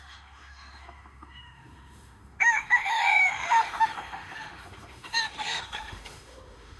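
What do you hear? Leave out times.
Gamefowl roosters crowing over and over, with clucking between the crows.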